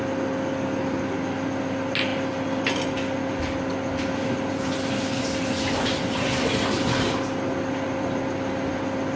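Uttapam batter sizzling softly in a nonstick frying pan as it cooks, over a steady low hum. There are two small clicks about one and a half and two and a half seconds in, and the hiss grows louder for a couple of seconds around the middle.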